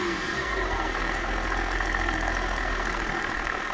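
BMW X5 E53's 3.0-litre inline-six diesel engine idling steadily.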